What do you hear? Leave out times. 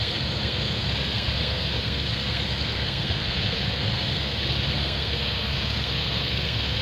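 Steady outdoor background noise: a low rumble with an even hiss over it, and no distinct events.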